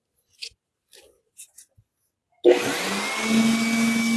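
Handheld 700 W electric air blower switching on about two and a half seconds in. Its motor whines up to speed, then runs steadily with a strong rush of air.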